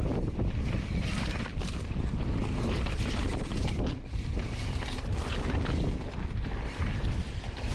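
Wind buffeting the microphone of a camera on a mountain bike descending a dirt trail. Underneath are tyres rolling over dirt and frequent short rattles and clatters from the bike over bumps.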